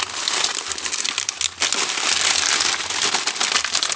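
Bubble wrap and plastic packaging crinkling and rustling as hands pull and unwrap a large bundle, with many small sharp crackles.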